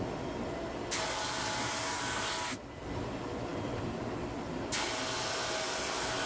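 Laguna SuperMax 16-32 drum sander running, feeding teak strips on its conveyor to surface them for a glue-up. A steady machine noise, with two louder, hissier stretches of sandpaper on wood as the pieces pass under the drum: about half a second in and again about four and a half seconds in.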